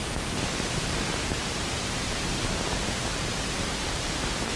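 Steady hiss of an old film soundtrack with no other sound, marked only by a couple of faint ticks in the first second and a half.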